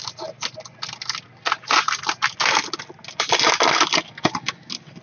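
Foil trading-card pack wrapper crinkling and tearing as it is opened by hand, in quick irregular crackles, loudest in a stretch of rustling a little after three seconds in.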